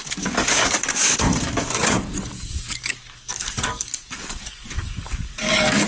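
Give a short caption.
Hollow concrete blocks clunking and scraping against one another as they are slid off a truck bed and set down on a stack, in irregular bursts with sharp knocks.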